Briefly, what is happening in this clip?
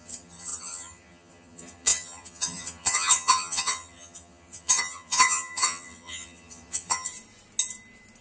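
Metal spoon scraping and clinking against a small metal bowl while spooning fried onions out of it, in irregular strikes, several of which leave the bowl ringing briefly.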